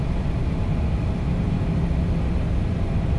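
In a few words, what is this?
airliner cockpit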